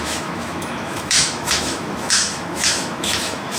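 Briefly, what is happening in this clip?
Kitchen knife chopping cucumber on a bamboo cutting board.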